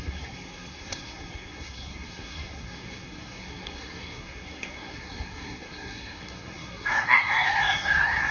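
A rooster crows once near the end, a single call of nearly two seconds, over a steady low rumble.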